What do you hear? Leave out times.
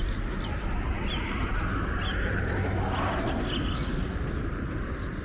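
Outdoor city ambience: a steady low rumble.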